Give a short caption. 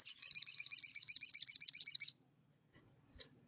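Olive-backed sunbird calling.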